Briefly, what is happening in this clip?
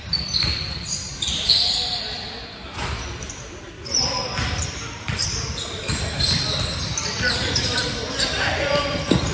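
Basketball game on a hardwood gym floor: the ball bouncing again and again, sneakers giving short high squeaks, and players calling out, all echoing in the large hall.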